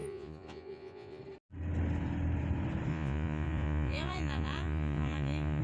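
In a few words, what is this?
van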